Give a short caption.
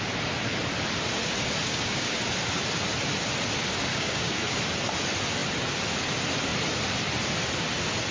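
Steady rush of white-water rapids pouring down a steep rock waterfall chute.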